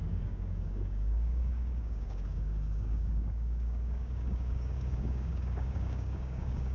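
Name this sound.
SUV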